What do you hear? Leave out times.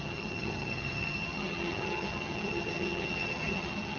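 Coal train cars rolling past on the rails, their wheels squealing in one steady high screech over a continuous low rumble.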